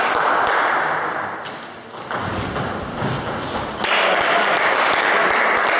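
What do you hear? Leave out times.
Table tennis ball clicking sharply off the paddles and the table in rallies, the clicks coming in quick runs. Over long stretches it is covered by loud, mixed voices and crowd noise.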